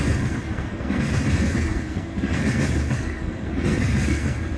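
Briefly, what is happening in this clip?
Freight train of railroad tank cars rolling past close by: a steady rumble.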